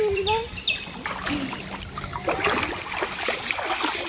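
Light water splashing and lapping from swimmers in a pond: irregular small splashes and drips, busier in the second half. A brief wavering call sounds right at the start.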